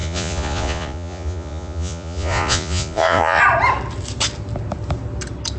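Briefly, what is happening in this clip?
Miniature Schnauzer puppy barking.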